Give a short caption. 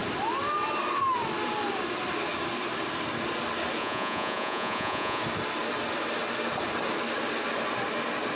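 Hunslet Austerity 0-6-0ST saddle-tank steam locomotive standing with steam hissing steadily from beneath it.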